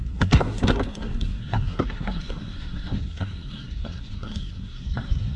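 Kayak moving through the water: small splashes and knocks of water against the hull, over a steady low rumble, with a cluster of louder knocks about half a second in.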